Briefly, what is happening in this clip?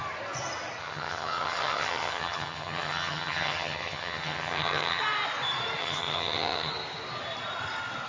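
Volleyball match play in an echoing gym: many voices chattering and calling out, sneakers squeaking on the court floor again and again, and the ball being struck and bouncing now and then.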